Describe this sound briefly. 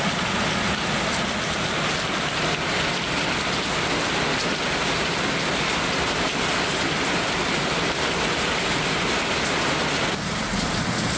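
Steady, even hiss of rain falling.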